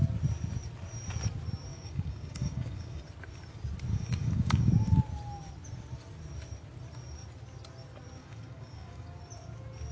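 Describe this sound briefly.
Outdoor pondside ambience: a thin, high chirping from insects or birds runs in broken stretches throughout.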